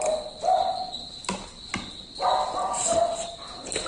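A dog barking a few times, with a longer run of barks a little past halfway through.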